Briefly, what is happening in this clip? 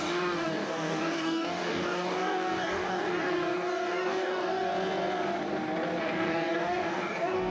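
Several 600cc micro sprint cars running together at low, steady revs in formation.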